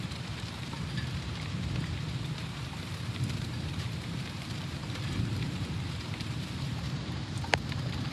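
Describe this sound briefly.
Steady rain falling on tree leaves and the yard, with a few sharp taps of drops landing close by.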